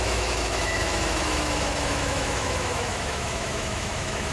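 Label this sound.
car engine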